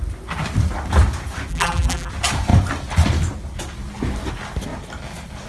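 Footsteps of a person walking across a carpeted landing: a series of irregular soft thuds, with the rub and knock of a handheld phone being carried.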